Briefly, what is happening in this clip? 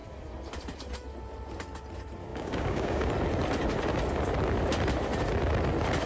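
Jacobite steam train running, heard from inside a carriage.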